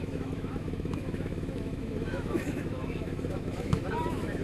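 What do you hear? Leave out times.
Indistinct chatter and calls of a seated crowd of spectators over a steady low hum, with a few brief faint knocks.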